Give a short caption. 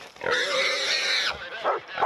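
Wild hog squealing loudly and over and over, long wavering screams with short breaks between, as catch dogs hold it.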